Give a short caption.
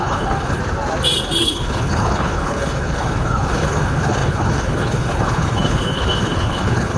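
Steady din of traffic and idling engines beside a bus.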